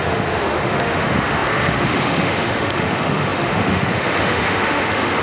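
Jet aircraft engines running on the airfield: a steady, even noise with no change in pitch.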